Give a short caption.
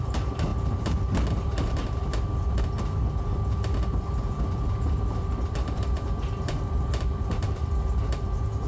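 Heathrow pod, a small driverless electric car on rubber tyres, running along its elevated guideway, heard from inside the cabin: a steady low rumble with two steady whining tones and many small clicks and rattles.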